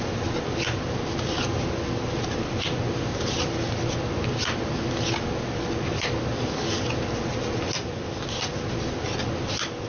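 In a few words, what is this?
playing cards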